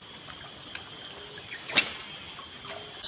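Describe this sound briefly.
Steady chorus of forest insects: sustained high buzzing tones at several pitches, its mix changing abruptly a few times. A couple of sharp clicks and a few brief splash-like swishes stand out above it.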